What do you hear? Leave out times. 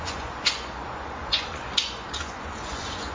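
Close-miked eating sounds: chewing and wet mouth clicks from a man eating stir-fried meat, with several sharp, separate clicks over a steady low hum.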